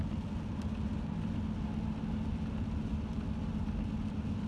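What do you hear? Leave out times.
A car driving on a rain-wet road, heard from inside the cabin: a steady, loud rumble of engine and tyres with a hiss of spray.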